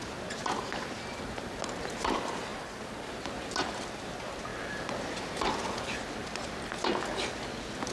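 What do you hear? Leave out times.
Tennis ball struck back and forth in a long rally.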